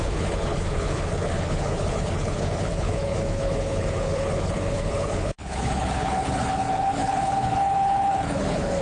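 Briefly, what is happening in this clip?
Wolf-howl whistle exhaust (knalpot srigala) on a trailer truck's diesel engine, giving a steady howling tone over the engine's low rumble while the truck drives. The tone creeps slowly up in pitch.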